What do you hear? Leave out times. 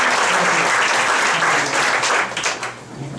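Audience applauding steadily for a long stretch.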